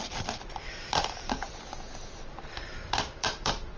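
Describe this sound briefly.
Fresh ginger root being grated on a metal grater in a plastic frame.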